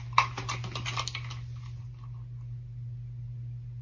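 Small clicks and taps from handling a clip-top jar and a squeeze bottle of honey, with one sharper click about half a second in. After about a second and a half it goes quiet but for a faint low hum.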